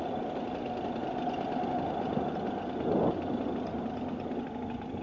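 Paramotor engine and propeller running steadily in flight, its carburettor newly tuned so that it runs cleanly. There is a brief louder swell about three seconds in.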